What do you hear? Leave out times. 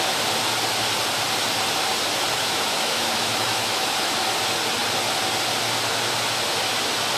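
Machinery on the floor of an industrial textile spinning mill, running steadily as a dense, even hiss with a few steady hums underneath.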